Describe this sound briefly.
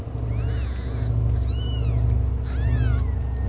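Newborn kittens mewing.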